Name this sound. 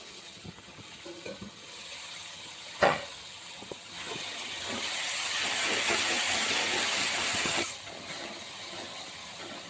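frying food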